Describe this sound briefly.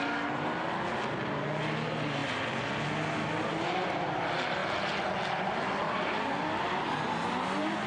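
Drift cars' engines revving up and down under hard throttle while their tyres squeal and hiss sliding sideways through the corners.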